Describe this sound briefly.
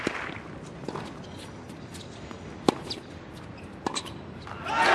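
Crowd applause dying away.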